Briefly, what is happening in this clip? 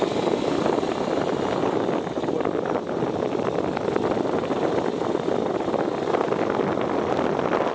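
Motorcycle on the move, heard from the rider's seat.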